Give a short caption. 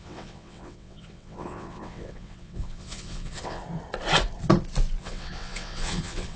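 Foil trading-card pack wrappers being torn open and crinkled by hand, in irregular bursts of tearing and rustling.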